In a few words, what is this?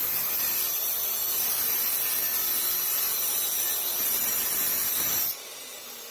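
cut-off saw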